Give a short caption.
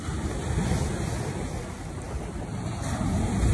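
Ocean surf breaking and washing up the beach, with wind buffeting the microphone.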